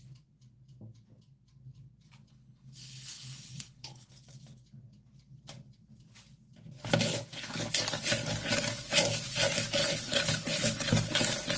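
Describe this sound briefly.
Wooden spoon beating egg yolks with sugar in a plastic bowl.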